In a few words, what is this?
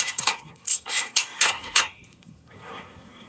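gate chain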